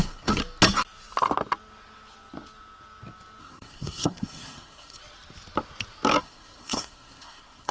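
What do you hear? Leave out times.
A cleaver chopping on a thick wooden chopping board.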